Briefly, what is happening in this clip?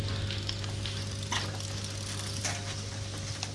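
Steady low electric hum of a lake aerator's motor.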